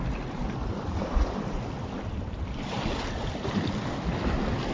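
Small waves washing against breakwater rocks, with wind rumbling on the microphone; the wash swells a little about three seconds in.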